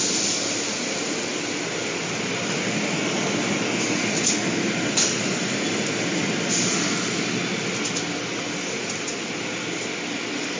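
Automatic car wash machinery running behind glass: a steady mechanical rumble of the spinning brushes and cloth strips, with water spray hissing and surging now and then. Two sharp clicks about half a second apart come near the middle.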